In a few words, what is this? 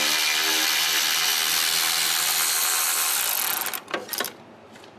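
power tool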